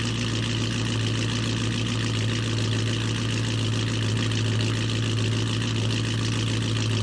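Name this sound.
car engine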